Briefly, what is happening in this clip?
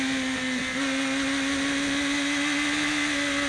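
Motorcycle engine running under load on a race track, with wind rush over the screen.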